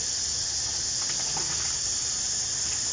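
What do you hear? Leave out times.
A steady high-pitched hiss.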